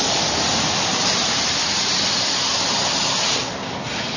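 Compressed-air paint spray gun hissing as it sprays paint. It breaks off briefly near the start, runs steadily, then drops away and sputters about three seconds in.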